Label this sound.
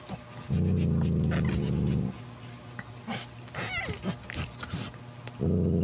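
cat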